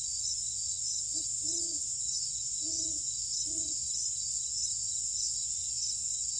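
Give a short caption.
Crickets chirping in a steady, regular pulsing chorus, over a faint low rumble.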